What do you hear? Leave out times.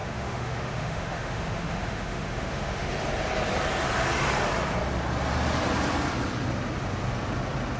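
Steady low engine hum.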